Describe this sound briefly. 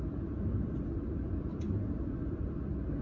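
Steady low rumble of machinery running.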